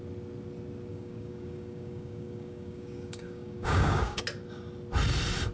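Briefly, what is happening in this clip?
Steady hum of an EVAP smoke machine running.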